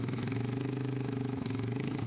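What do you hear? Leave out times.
Single-cylinder Daytona 140cc engine in an underbone motorcycle, breathing through a GL Racing aftermarket exhaust: a string of thumps as it is turned over.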